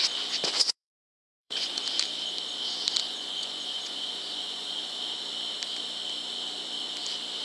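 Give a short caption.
Night insects chorusing in a steady, high-pitched trill.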